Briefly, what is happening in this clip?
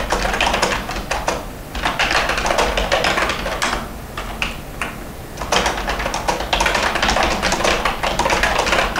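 Typing on a computer keyboard in quick runs of key clicks broken by short pauses.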